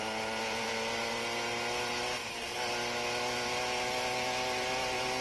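Single-cylinder two-stroke engine of a 1979 Tomos Bullet A3 moped running loud and flat out at speed, its pitch climbing slowly, with a brief dip about two and a half seconds in.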